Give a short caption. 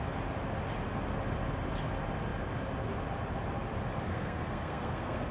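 Steady low rumble and hum of the ONE Millau container ship's engines and machinery as the vessel moves slowly past, even throughout with a few faint steady tones.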